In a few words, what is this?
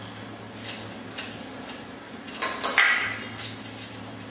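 nuts and bolts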